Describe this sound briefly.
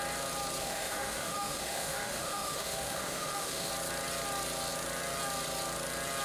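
Small gasoline engine running steadily under load, driving a log lathe's rotating knife head as it cuts a cedar log round, with a steady hiss of wood and bark being shredded.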